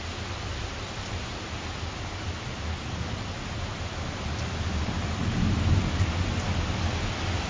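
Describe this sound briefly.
Heavy rain falling steadily in a thunderstorm.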